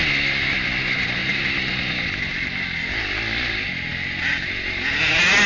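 KTM 250 four-stroke single-cylinder motocross engine running under throttle. It backs off about half a second in, runs lower through a corner, then opens up and revs hard again near the end.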